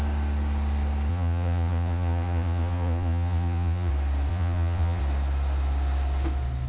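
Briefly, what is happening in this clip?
Renault Clio Cup race car's turbocharged four-cylinder engine heard from inside the cabin, running at low revs as the car creeps along.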